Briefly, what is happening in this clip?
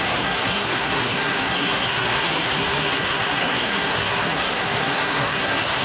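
Steady city street traffic noise, vehicles running and idling, with no single sound standing out.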